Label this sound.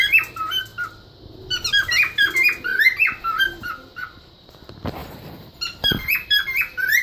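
cockatiel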